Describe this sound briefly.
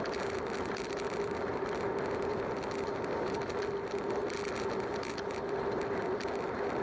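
Road noise of a bicycle riding, picked up by a bike-mounted camera: a steady hum of tyres and moving air, with frequent small clicks and rattles from bumps in the road surface.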